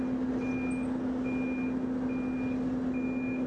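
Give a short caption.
Diesel railcar mover running steadily as it shoves a set of subway cars.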